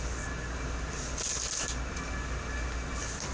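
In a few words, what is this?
bag rustling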